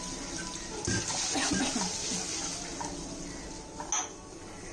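Water poured from a steel tumbler into a frying pan of curry base, with a few sharp clinks of steel utensils: a pair about half a second in, and one more near the end.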